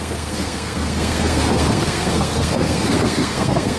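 Wind buffeting the microphone and the rushing, splashing water of a motorboat's churning wake, over the steady low hum of the boat's engine.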